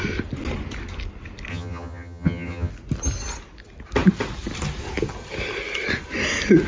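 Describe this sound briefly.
Miniature dachshund chewing and crunching a treat, with scattered sharp clicks and knocks.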